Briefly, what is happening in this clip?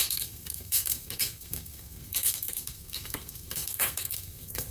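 Fire crackling: irregular sharp pops and snaps over a low steady rumble.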